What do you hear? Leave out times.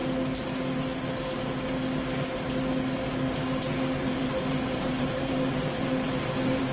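Flux-cored arc welding with CO2 shielding gas, vertical-up: a steady hissing arc with a constant hum underneath. The gun is held in the wrong position, the common beginner's mistake that leaves a poor bead.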